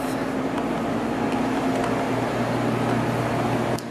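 Steady machine hum and whir with a low droning tone.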